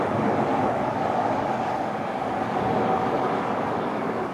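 Electric multiple-unit passenger train running away down the line, a steady running noise with a held whine through the middle that eases near the end.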